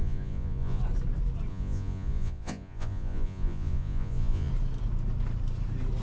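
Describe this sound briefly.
A car heard from inside the cabin while driving: steady low engine and road rumble with a constant hum.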